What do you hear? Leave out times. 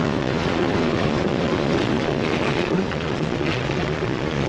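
Jeep Wrangler TJ crawling down a rough off-road trail: a steady engine drone mixed with tyre and gravel noise.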